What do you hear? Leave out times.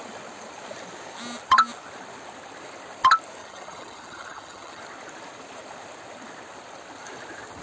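Shallow stream rushing and splashing as people wade in it, grabbing for trout by hand.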